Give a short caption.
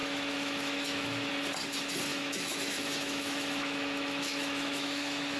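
Irregular knocks and clatter of loaded wheelbarrows being run over boards laid on the slab, under a steady machine hum.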